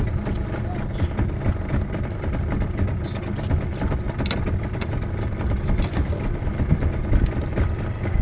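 A small boat's engine idling with a steady low rumble, with a few light clicks from handling a landing net.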